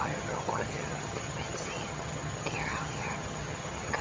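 A woman whispering, with a faint steady high-pitched whine behind it.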